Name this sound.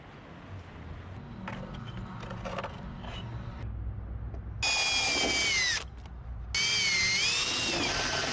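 drill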